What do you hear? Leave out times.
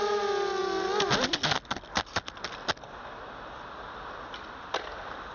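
A mini racing quadcopter's brushless motors and propellers whine steadily, pitch wavering.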